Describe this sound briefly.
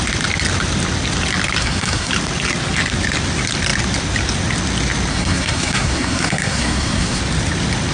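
Several raccoon dogs eating dry food pellets, with many short irregular crunches and clicks of chewing and of pebbles shifting under them, over a steady low rumble.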